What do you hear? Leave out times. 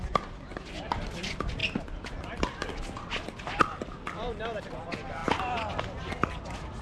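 Pickleball play: paddles striking a plastic pickleball, giving repeated sharp pocks through the rally, over voices in the background.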